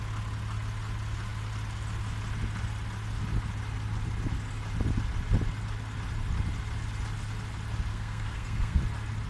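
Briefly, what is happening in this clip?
Tractor diesel engine running steadily with a carrot harvester at work.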